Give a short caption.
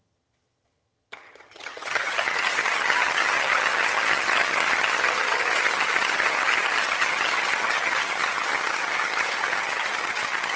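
Audience applauding.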